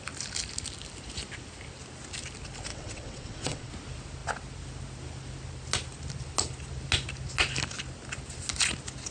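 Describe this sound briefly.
Hands squeezing and kneading glossy slime mixed with glitter slime, making irregular sticky pops and crackles.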